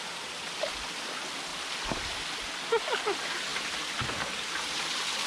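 Shallow mountain stream running and splashing over rocks below a small cascade, a steady rushing hiss, with a few soft knocks.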